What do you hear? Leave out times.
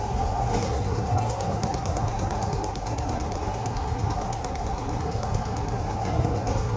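Single-shaft automatic slicer machine running, its shaft spinning a log of double-sided tissue tape while a blade cuts it into rolls: a steady mechanical hum with a held whine over a low rumble, and a few brief clicks.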